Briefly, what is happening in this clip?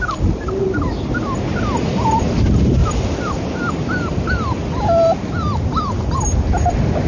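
XL pitbull puppies whimpering and yipping: a string of short, high, falling whines, one after another.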